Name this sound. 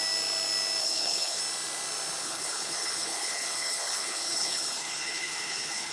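hair clippers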